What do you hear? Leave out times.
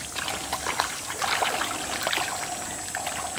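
Water splashing and trickling in a run of small, irregular splashes and clicks, as hands work through shallow water.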